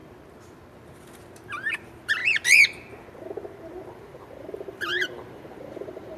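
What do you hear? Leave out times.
Cockatiels calling.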